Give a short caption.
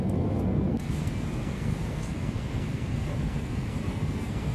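Steady cabin noise of a Boeing 777-300ER airliner in flight, a low, even rushing sound.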